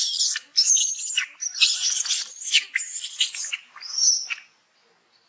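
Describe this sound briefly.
Macaques screeching.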